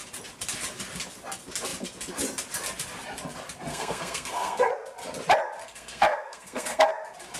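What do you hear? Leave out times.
A dog barking repeatedly.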